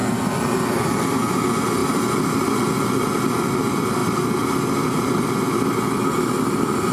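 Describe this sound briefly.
Reddy Heater R50A 50,000 BTU kerosene torpedo heater running with its burner lit: a steady roar of forced air and flame.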